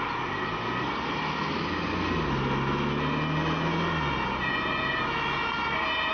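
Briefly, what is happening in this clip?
Two-tone sirens (Martinshorn) of German fire engines on an emergency run, alternating between a high and a low note.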